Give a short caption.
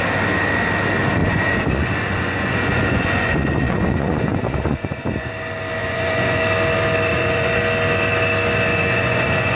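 Three-spindle Makino Seiki CNC milling machine running, its spindle whining steadily as an end mill cuts a metal block.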